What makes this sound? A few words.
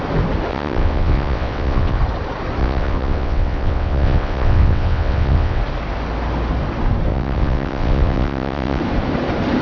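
waves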